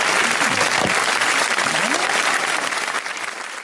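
Applause that fades away over the last second or so, with one sharp knock about a second in.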